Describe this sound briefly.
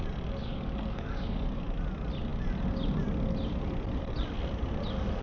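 Wind rumbling over the microphone of a camera riding along on a moving bicycle.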